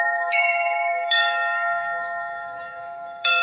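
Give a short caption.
Chimes struck at irregular intervals, each strike ringing on several fixed pitches that overlap and slowly fade.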